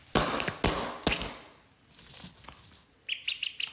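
Three sharp, loud bangs in the first second and a half, then a quick run of short, high peeps from a yellow duckling near the end.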